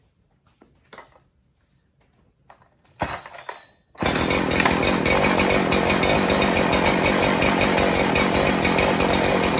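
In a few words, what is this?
chainsaw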